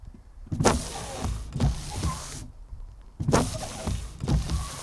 Sound effects > Vehicles
Ford 115 T350 - Windscreen wiper (further back)
2025, Tascam, Single-mic-mono, FR-AV2, August, 115, Van, Old, 2003-model, Vehicle, 2003, T350, SM57, Ford, A2WS, Ford-Transit, Mono, France